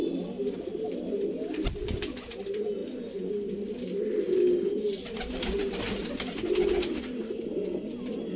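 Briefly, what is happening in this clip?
A loft full of domestic Banarasi pigeons cooing without a break, many birds overlapping into one continuous low burble.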